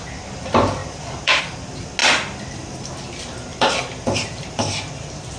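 Wooden spatula scraping and knocking against a nonstick frying pan while shredded pork is stirred: three strokes about two-thirds of a second apart, then three quicker ones near the end.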